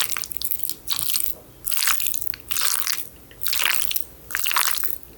Sound effects > Other
Wet-Slimy-Squishy-Goo-Limo-Organs-Blood footsteps-ambience-fast movement-slowmovement HIGH QUALITY AUDIO
I made this sound using some raw chicken in a bowl, pretty wired to make but here is it for y'all!